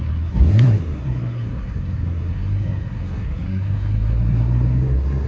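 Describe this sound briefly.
Porsche 911 flat-six engine heard from inside the cabin, running at low revs while the car moves slowly.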